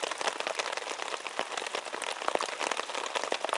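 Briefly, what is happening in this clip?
Steady rain of a rainstorm falling on and around a tarp, with many separate sharp drop hits.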